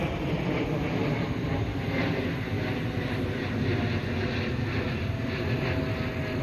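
Airplane flying overhead: a steady, loud engine rumble.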